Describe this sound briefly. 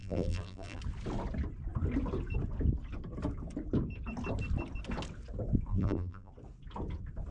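Water lapping and slapping against a small boat's hull.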